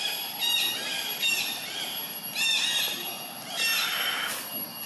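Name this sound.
animal calls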